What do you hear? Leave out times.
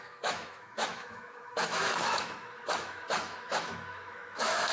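Brother MFC-J3520 all-in-one inkjet printer printing.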